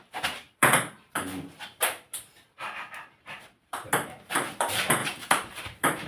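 Table tennis rally: the plastic ball clicking off the bats and bouncing on the table in a quick run of sharp taps, which come faster in the second half.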